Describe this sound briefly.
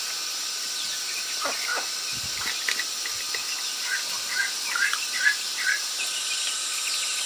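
Outdoor rural ambience: small birds chirping in short falling notes over a steady high insect drone, with a few louder short animal calls now and then.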